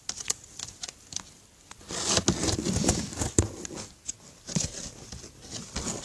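Light clicks and taps of a plastic toy horse figure being moved by hand over a cardboard floor: scattered at first, then a denser stretch of tapping and rustling in the middle, then scattered again.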